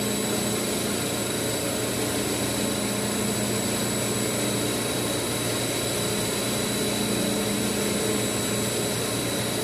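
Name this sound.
chiller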